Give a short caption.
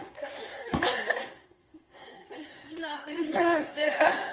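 Two women laughing and talking unclearly.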